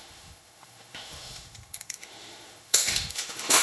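Handling noises of bonsai wire and tools being picked up from a worktable, soft and scattered at first, with two short louder rustles near the end.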